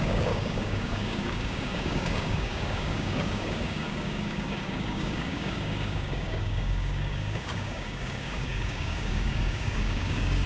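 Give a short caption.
4WD driving slowly over a rocky dirt track: a steady low engine and tyre rumble.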